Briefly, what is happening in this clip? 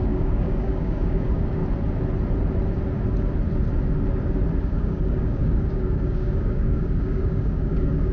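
A steady vehicle rumble with a constant low hum.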